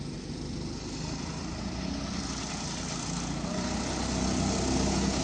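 Predator 6.5 hp single-cylinder four-stroke engine on a drift trike running steadily, growing louder as the trike approaches.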